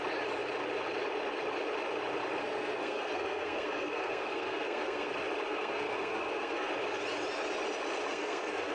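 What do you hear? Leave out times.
Radio-controlled model tipper truck running its hydraulic pump and engine sound steadily as the tipping body is raised.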